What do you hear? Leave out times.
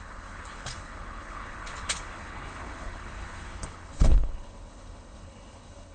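Freeway traffic passing as a steady rush, with a few small clicks and knocks.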